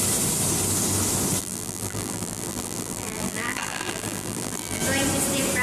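Tomatoes sizzling as they fry in a stainless saucepan, with a wooden spatula stirring and scraping them out. A few sharp clinks cut through, the loudest about three and a half seconds in.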